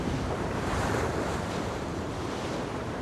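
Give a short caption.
A Fairline Targa 52 motor yacht's engines drone steadily as it runs past at speed, over the rush of its bow spray and wake, with wind buffeting the microphone.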